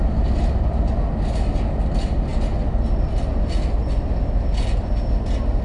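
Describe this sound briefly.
A freight train of empty flat and box wagons rolling past close by: a steady low rumble of wheels on rail, with irregular clicks and clanks as the wheels cross rail joints.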